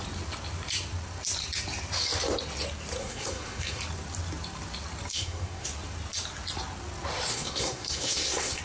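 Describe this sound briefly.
Close-miked eating of pork wontons in chili-oil broth: wet mouth clicks and chewing throughout.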